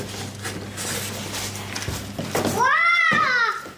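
Cardboard box and its packing rustling and scraping as a toddler rummages inside it, then a young child's brief high-pitched call, rising and falling, about two and a half seconds in.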